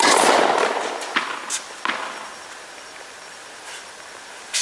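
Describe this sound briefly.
Tennis rally on an indoor hard court: sharp pops of balls struck by rackets and bouncing, with players' footsteps, echoing in the hall.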